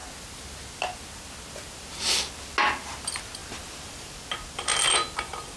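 Light metal clicks and clinks of small steel bolts being handled, dabbed with anti-seize and fitted into the pulley's bushing. The sharpest click comes a little under three seconds in, with a short cluster of clinks about five seconds in.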